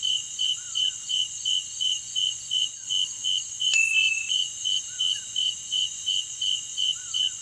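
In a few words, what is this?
cricket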